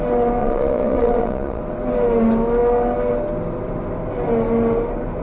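Claas Jaguar 830 forage harvester running while chopping hay, heard from inside its cab: a loud, steady droning whine from the machine. Its pitch dips briefly about two seconds in and again about four seconds in.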